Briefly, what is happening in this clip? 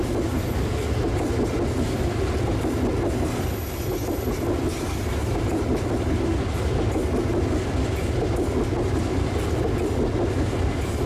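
Loaded coal hopper wagons of a long freight train rolling past on a curve: a steady, loud rumble of steel wheels on rail. Brief high squeals from the wheels come and go several times, as flanges grind against the curving rail.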